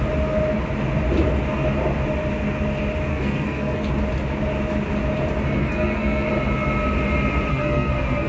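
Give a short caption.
Passenger train running along the track, heard from inside the carriage: a steady rumble with a constant whine of several held tones.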